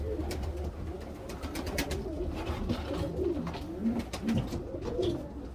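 Domestic pigeons cooing, low wavering coos repeating one after another, with scattered clicks and rustling from the birds.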